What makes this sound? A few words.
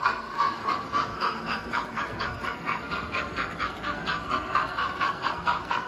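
model train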